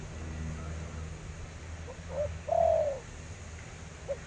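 Spotted dove cooing: a phrase of two short notes and a long falling coo about two seconds in, with the first short notes of the next phrase near the end. A steady low hum lies underneath.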